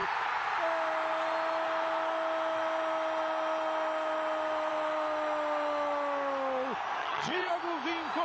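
A TV football commentator's drawn-out goal shout, held as one long note for about six seconds, over the steady noise of a stadium crowd. A few short shouted words follow near the end.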